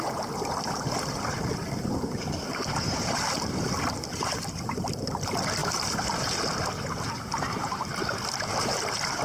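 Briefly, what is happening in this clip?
Sea water splashing and lapping against a kayak's bow, with many small irregular splashes over a steady rush of water, and wind on the microphone.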